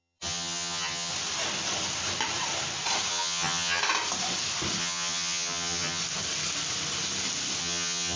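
Diced chicken and chopped carrot and capsicum sizzling in hot oil in a wok while being stirred with a metal slotted spatula, with a few clicks and scrapes of the spatula against the pan about halfway through.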